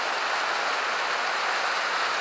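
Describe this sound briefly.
Steady rush of flowing water.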